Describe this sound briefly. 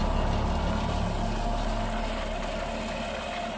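Motor-driven drum concrete mixer running with a steady hum and rumble, growing gradually fainter.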